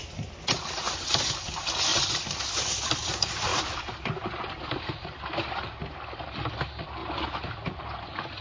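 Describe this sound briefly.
Hand-cranked stainless-steel laundry washer being turned, with water and clothes sloshing inside its drum.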